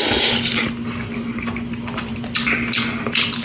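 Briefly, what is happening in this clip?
A person eating instant ramen: chewing, with a series of loud noodle slurps spread through.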